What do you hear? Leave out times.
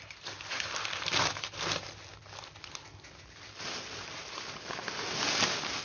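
Paper being crumpled and pushed into a wood stove's firebox while kindling a fire.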